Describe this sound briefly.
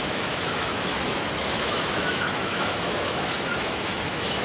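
Train rolling on the rails: a loud, steady wheel-and-track noise with clacking over rail joints.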